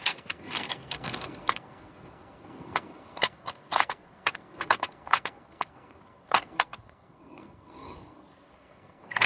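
Irregular sharp clicks and clacks, about fifteen in all, from an FX Impact M3 air rifle being handled and readied to shoot after a fresh .22 pellet magazine has gone in.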